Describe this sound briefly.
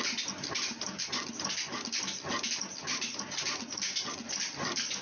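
Old Pakistani-built Naz Industries 20 hp stationary diesel engine running steadily.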